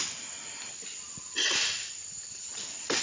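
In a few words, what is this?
palm harvesting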